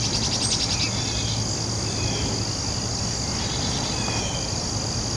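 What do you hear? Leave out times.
Insects calling steadily in woodland.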